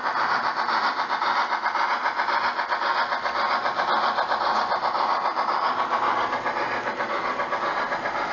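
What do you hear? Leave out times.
Märklin model trains running around the layout: a steady, fast, even rattle of wheels and motors on the track.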